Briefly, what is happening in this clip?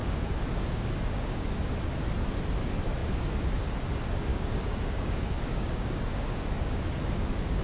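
Brown noise: a steady, unchanging rushing noise, heaviest in the deep bass and growing fainter toward the treble, like a deep rumble more than a hiss.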